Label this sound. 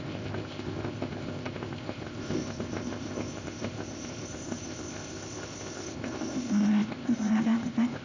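metal lathe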